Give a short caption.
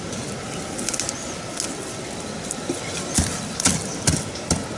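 Scattered sharp knocks and scrapes of a digging tool striking dry soil and roots while unearthing cassava.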